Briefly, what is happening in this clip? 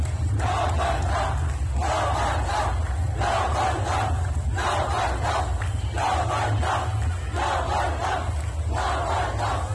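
A large crowd of festival dancers shouting a chant together in celebration.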